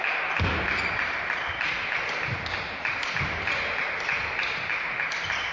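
Table tennis rally: the plastic ball clicks sharply off bats and table in quick alternation, a few times a second, over a steady hiss, with a few low thuds among the clicks.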